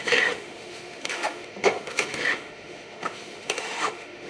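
Metal spatula scraping and knocking against a metal kadai in irregular strokes as poha (flattened rice) with peas and potato is stirred and mixed.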